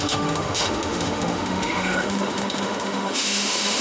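Hot oil in a wok crackling with scattered sharp pops. About three seconds in, a steady hissing sizzle starts suddenly as fenugreek seeds hit the oil and fry.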